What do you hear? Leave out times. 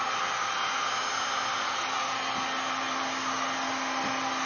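Electric heat gun blowing hot air steadily over freshly poured epoxy resin, with a constant motor hum under the rush of air.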